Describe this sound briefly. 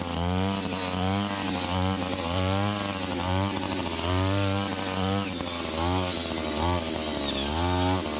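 Small engine of a handheld power tool running under load, its pitch rising and falling again and again as it is revved and bogged down.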